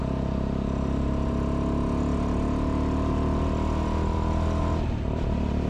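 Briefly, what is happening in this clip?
A tuned 125cc motorcycle engine, fitted with a modified intake and exhaust and with ignition advanced to 42 degrees, is heard on the move from the rider's seat.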